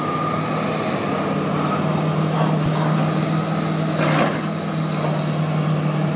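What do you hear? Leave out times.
Hitachi ZX330LC hydraulic excavator working: its diesel engine runs steadily while the hydraulics whine, the pitch dipping and rising as the boom and bucket move under load, with scattered knocks from the bucket and soil.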